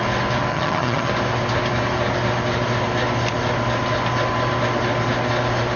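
Overhead wrought iron line shaft with cast iron pulleys running under electric motor drive: a steady mechanical hum with a thin high whine and a few faint light ticks.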